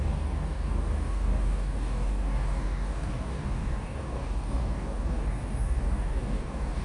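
Steady outdoor street noise from road traffic: a continuous low rumble under an even hiss, with no single vehicle standing out.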